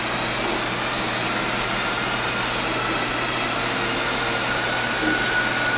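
PR2 robot running steadily as it rolls forward into an elevator: a mechanical whirr and hiss with a low hum and a faint thin whine.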